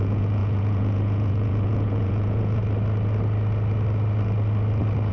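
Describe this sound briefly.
Kawasaki KLR650's single-cylinder four-stroke engine running at a steady cruise, a constant low hum that holds the same pitch, with wind and road rush over it.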